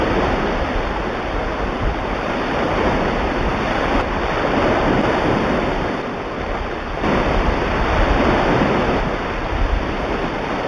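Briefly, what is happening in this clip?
Recorded ocean surf: waves rolling in and washing back.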